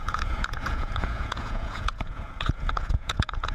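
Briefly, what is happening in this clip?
Dirt bike engine running, heard from a camera mounted on the bike, with wind noise and sharp clatters from stones and the bike over rough trail.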